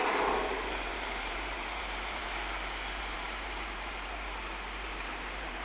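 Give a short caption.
Loud metallic clanks of vehicle wheels rolling over a car ferry's steel loading ramp.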